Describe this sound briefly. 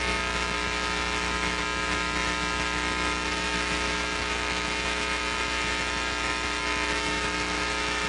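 Steady electrical mains hum with a buzz of many overtones from the sound system, while a clip-on microphone is being fitted.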